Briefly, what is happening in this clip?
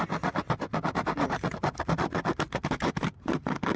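A knife sawing through a crushed plastic drinks bottle to cut it in half.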